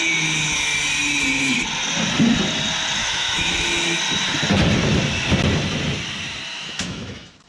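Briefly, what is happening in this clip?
Angle grinder cutting through scrap copper pipe, its cutting disc whining steadily and its motor pitch sagging and recovering as it bites into the metal.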